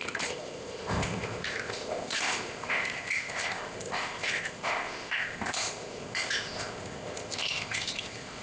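Raw eggs being cracked open over a glass bowl: repeated sharp taps and cracks of eggshell, with the wet drop of egg whites and yolks into the bowl.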